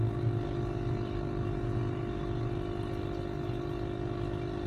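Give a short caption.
Aquarium air pump humming steadily, with water bubbling in a goldfish bowl where air rises from the airline tube.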